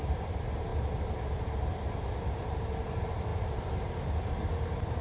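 Passenger train running: a steady low rumble with a faint, even hum over it.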